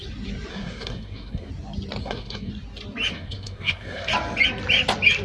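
Young white domestic duckling peeping: a couple of short high calls about two and a half seconds in, then a quick run of about six peeps a second later.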